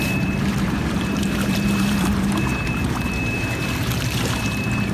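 Steady low motor hum on a fishing boat, with water splashing and trickling out of a landing net as a catfish is lifted from the lake.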